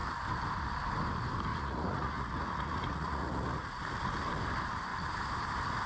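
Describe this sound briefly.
Wind rushing over an action camera's microphone while skiing downhill, with the steady hiss and scrape of skis on groomed snow underneath.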